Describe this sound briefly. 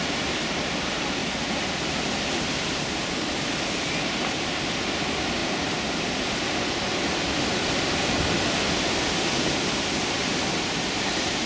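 Ocean surf breaking on rocks: a steady, even wash of water noise with no distinct single crashes.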